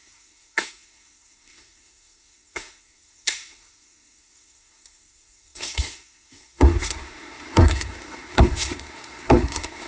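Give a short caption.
Firewood being chopped.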